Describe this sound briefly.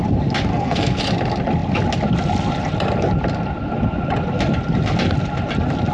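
A sailboat's inboard engine running steadily at low revs as the boat motors slowly into a berth, with scattered sharp clicks over the rumble.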